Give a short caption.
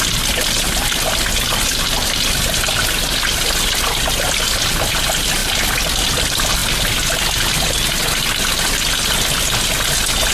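Water trickling and pouring steadily, a small flow running and splashing over wet stone.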